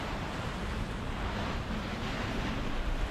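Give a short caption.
Hurricane wind blasting across the microphone in a continuous rushing roar, over choppy, whitecapped water.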